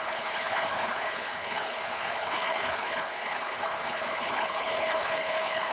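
Vax SpotWash carpet cleaner's suction motor running steadily while its brush tool is worked over stair carpet. A moment before the end it gets briefly louder, then is switched off, its pitch falling as the motor winds down.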